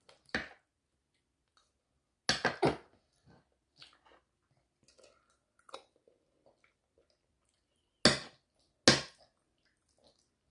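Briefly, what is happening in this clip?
A child eating with a spoon from a plastic divided plate.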